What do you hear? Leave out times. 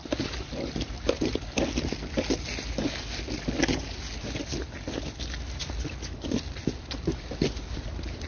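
Dog sniffing and snuffling at the snow, a quick, irregular run of short sniffs.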